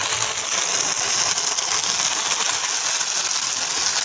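Tomato and pepper sauce sizzling steadily in oil in a frying pan as cooked spaghetti is added.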